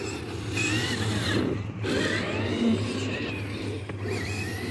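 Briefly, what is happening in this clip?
Electric RC rock crawler's motor and geared drivetrain whining.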